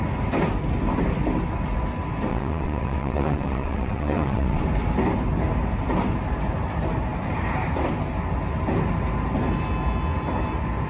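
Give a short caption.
JR West 221 series electric train running along the line, heard from inside the front car: a steady rumble of wheels on rails with irregular clicks over rail joints.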